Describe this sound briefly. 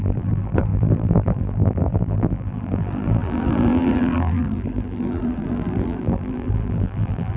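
Street traffic in slow, congested flow heard from within it.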